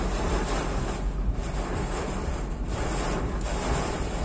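Heavy rain hitting the car's roof and windshield in a strong windstorm, a dense steady hiss heard from inside the cabin.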